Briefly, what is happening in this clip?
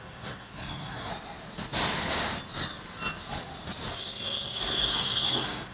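Small birds chirping and whistling high up.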